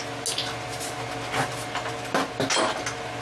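Light clinks and knocks of a small glass bottle and a ceramic mug being handled, several short taps spread through, the loudest two near the end, over a steady low hum.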